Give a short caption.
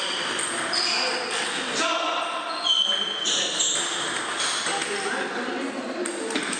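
Table tennis balls striking tables and bats: a steady scatter of short, high pings from the rallies in the hall, over background chatter.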